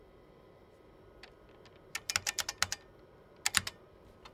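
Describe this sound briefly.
Keystrokes on a computer keyboard.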